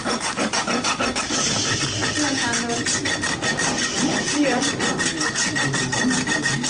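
Farrier's rasp filing a horse's hoof, in rapid, even back-and-forth strokes.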